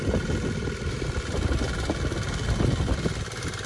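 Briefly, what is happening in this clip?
Single-cylinder diesel engine of a two-wheel walking tractor running steadily under load as it hauls a trailer of rice sacks through mud.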